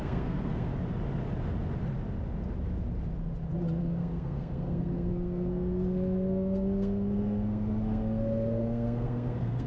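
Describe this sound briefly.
2004 Mazda RX-8's twin-rotor rotary engine under hard track driving.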